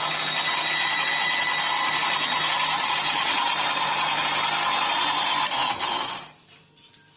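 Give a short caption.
Deuron electric blender motor running steadily at full speed, grinding fresh mint and coriander leaves with lemon juice into a fine green chutney.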